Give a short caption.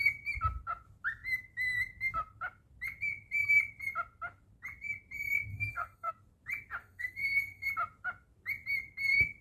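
Cockatiel whistling a repeated tune.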